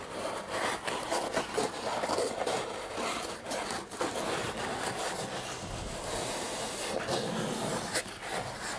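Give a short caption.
Fingernails scratching and tapping on a cardboard egg carton.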